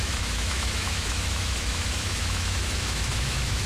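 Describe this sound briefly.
Heavy rain pouring steadily against windows.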